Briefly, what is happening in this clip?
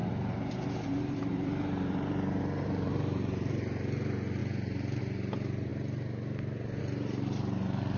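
Lawn mower running steadily as it cuts grass.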